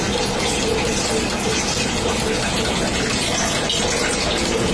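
Electric air fryer running: its fan gives a steady whir with a low hum.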